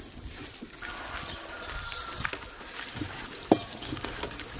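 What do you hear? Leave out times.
Water trickling from a kettle onto flour in a metal bowl while hands mix and squeeze the dough, with a few sharp knocks against the bowl.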